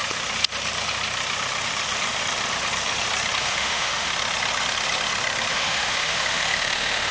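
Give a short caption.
Narrow-gauge diesel locomotive engine running steadily at a low idle.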